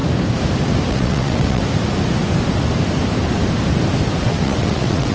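Waterfall rushing steadily in a narrow rock gorge: a dense, unbroken rush of water, deepest and strongest in the low range.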